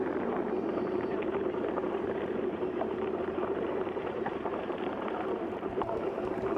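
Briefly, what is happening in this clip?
Wind rushing over the microphone of a mountain bike riding down a dirt track, with steady tyre noise and small rattles and knocks over the bumps.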